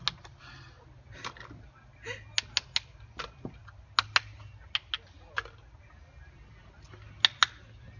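More than a dozen sharp, irregular clicks and knocks over a low steady hum.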